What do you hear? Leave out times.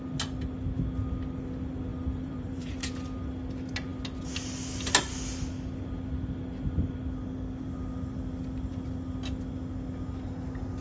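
A steady low hum with rumble beneath it, broken by scattered clicks and knocks.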